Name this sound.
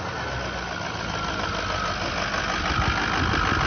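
diesel engine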